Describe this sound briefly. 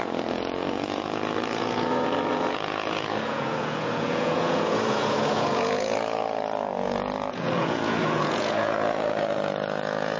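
Several racing sport quad (ATV) engines revving hard, their notes climbing and dropping back again and again through gear changes as the quads accelerate and pass.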